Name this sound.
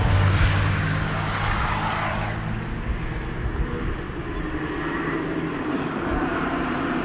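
car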